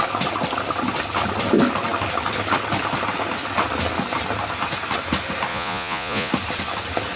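Bread dough deep-frying in a wok of hot oil: faint steady sizzling with many irregular crackles and pops. One louder knock comes about one and a half seconds in.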